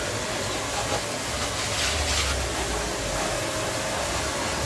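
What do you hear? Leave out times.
Pressure washer running steadily while its water jet sprays a motorcycle.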